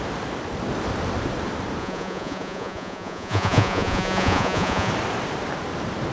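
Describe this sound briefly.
Rough sea surf breaking and washing over coastal rocks in high wind, with wind buffeting the microphone.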